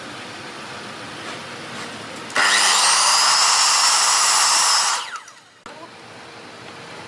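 A handheld power tool's motor runs at full speed for about two and a half seconds, then spins down. A quieter steady noise runs before and after it.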